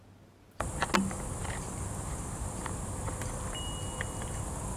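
Crickets chirping steadily in the dark, a continuous high-pitched trill over a low hiss. A single sharp click sounds about half a second in, just as the sound begins.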